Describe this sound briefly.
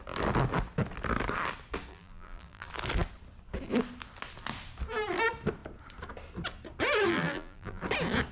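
Wet clear paint protection film being pulled, stretched and pressed onto a car's rear hatch: repeated crinkling and crackling of the film, with several short squeaky sounds.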